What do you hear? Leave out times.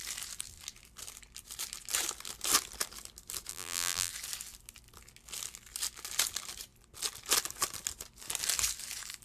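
Foil wrappers of 2017-18 Optic basketball card packs crinkling and tearing as they are ripped open by hand, a continuous run of irregular rustles.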